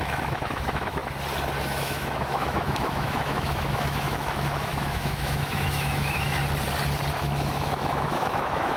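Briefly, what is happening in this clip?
A small open boat's motor running steadily underway, with wind buffeting the microphone and water rushing past the hull.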